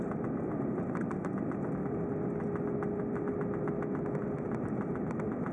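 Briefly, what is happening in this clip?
Airbus A321 jet engines heard from inside the cabin over the wing, running steadily at taxi power as the airliner rolls along the taxiway after landing, with a steady hum.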